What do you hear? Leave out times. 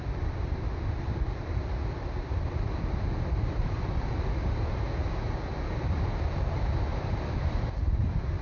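Ocean surf breaking and washing up a beach in a steady rush, with heavy low wind rumble on the microphone.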